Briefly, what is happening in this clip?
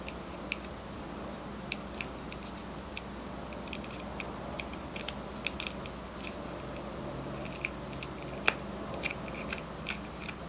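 Scattered light plastic clicks and taps as fingers handle a small posable plastic shark capsule toy and work its jaw open.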